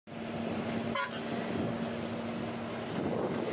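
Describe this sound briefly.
Diesel flatbed crane truck running as it drives past on a dirt road, a steady engine drone with a held low hum.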